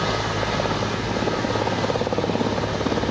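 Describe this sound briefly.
Atlas Oryx helicopter hovering low while refilling its water bucket: a loud, steady rotor drone.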